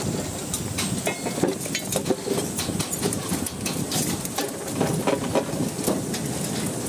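Construction-site din around steel rebar work: a steady background noise with frequent, irregular clicks and clinks of metal.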